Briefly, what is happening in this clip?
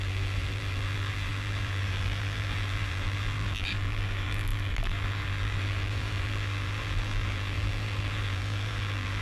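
Suzuki motorcycle riding along with its engine running steadily, heard as a constant low hum under an even rush of wind on the camera.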